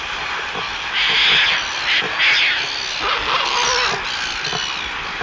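A crowded group of courting Australian pelicans, bill clapping and jostling, with a few louder bursts about one and two and a half seconds in.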